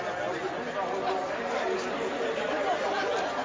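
Several people talking at once close by: steady crowd chatter with overlapping voices.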